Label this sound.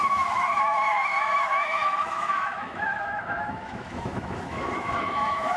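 tyre squeal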